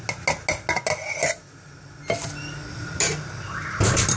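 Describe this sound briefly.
Metal cooking vessels clinking and knocking as a brass pot and steel bowls are handled and set down while the rice water is drained off through a cloth.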